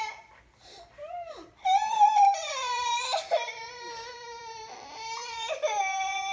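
A young girl crying: a short sob, a brief pause, then a long, high-pitched wail that starts about one and a half seconds in.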